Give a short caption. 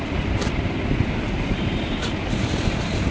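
Steady low background rumble with a few faint, light clicks.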